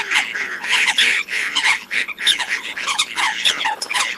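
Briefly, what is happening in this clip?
Dense chorus of waterfowl, water hens and ducks with mallards among them, giving many short overlapping calls without a break.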